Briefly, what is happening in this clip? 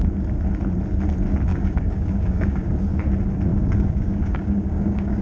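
Wide fat-bike tyres rolling over asphalt, a steady low rumble with a hum underneath.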